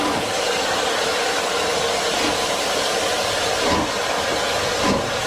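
Steady hiss of steam from a Southern Railway Q1 0-6-0 steam locomotive, with a couple of brief louder knocks in the second half.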